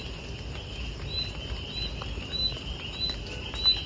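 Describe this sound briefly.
Night insect chorus: a steady high trill.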